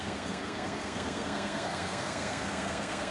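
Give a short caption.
Autorack freight cars of a fast-moving train rolling past.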